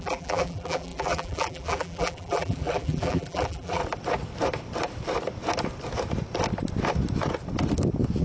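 Knurled metal nut of a scooter speedometer cable being turned off its threaded fitting by hand: a rapid run of light clicks and scrapes, about three a second, with some rubbing, stopping suddenly near the end.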